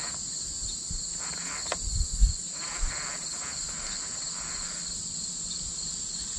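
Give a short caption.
Insects chirring, a steady high-pitched drone that runs on.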